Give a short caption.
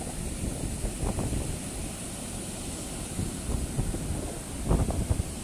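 Rough surf breaking and washing up a sandy beach, the heavy seas of the southwest monsoon, with wind buffeting the microphone.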